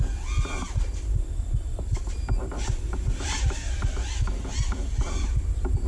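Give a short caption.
FPV racing quad's Emax 2306 motors and Dalprop Fold 5.1-inch folding propellers whining in flight, the pitch rising and falling now and then as the throttle changes.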